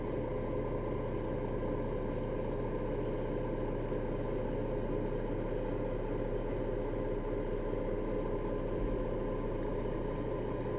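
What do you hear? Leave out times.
Steady drone of a boat motor heard underwater, with several held tones and a low hum that stay constant throughout.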